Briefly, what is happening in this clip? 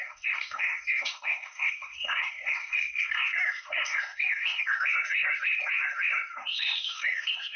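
Yellow-vented bulbul (trucukan) singing a fast, bubbling chatter of short notes strung tightly together.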